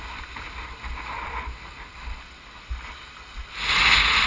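Low, fitful wind buffeting on the microphone of a surfski-mounted camera. About four seconds in it gives way to a loud, steady rush of wind and water as the surfski runs through rough open sea.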